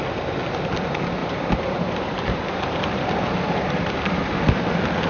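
H0-scale model train running steadily on Märklin track, heard from a camera riding on it: a continuous rolling hiss and rumble with a few light clicks, likely the wheels passing rail joints.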